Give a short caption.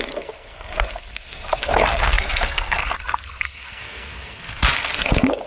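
Small sea waves breaking and sloshing in shallow surf, heard from right at the waterline.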